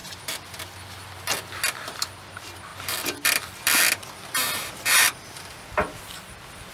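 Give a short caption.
V-belts being worked by hand onto the engine pulleys of a 1978 Ford F-150, with the engine not running.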